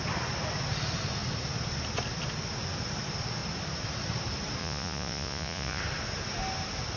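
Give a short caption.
A steady, high-pitched insect drone over a low, steady rumble.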